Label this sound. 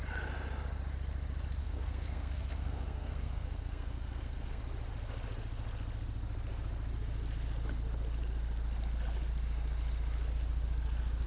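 engine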